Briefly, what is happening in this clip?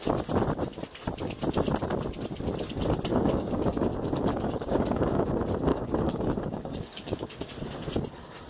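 Strong gusting wind buffeting the microphone and the boat's canvas enclosure, with many sharp flaps and knocks.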